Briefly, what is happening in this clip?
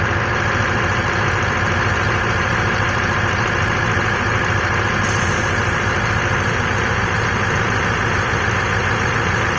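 Scania R560's V8 diesel engine running steadily at idle while the hooklift arm is worked hydraulically.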